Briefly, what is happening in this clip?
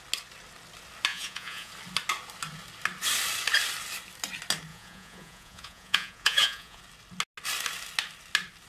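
Julienned bell pepper and carrots tipped into a stainless steel pan of simmering, cornstarch-thickened sauce and stirred in. A utensil scrapes and clinks against the pan in short bursts over a steady sizzle.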